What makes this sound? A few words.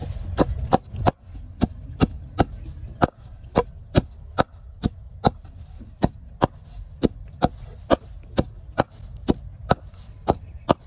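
cleaver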